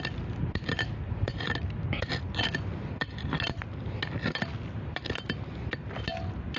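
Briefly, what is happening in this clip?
A hand digging tool chopping and scraping into stony soil.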